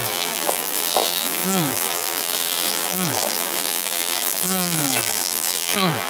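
Leaf-wrapped rolls frying in oil: a steady crackling sizzle with fine pops. Over it, a short, low call that falls in pitch repeats about every second and a half.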